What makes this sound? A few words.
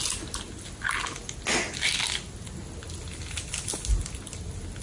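plastic bag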